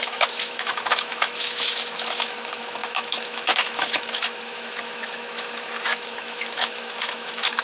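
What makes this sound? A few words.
packaging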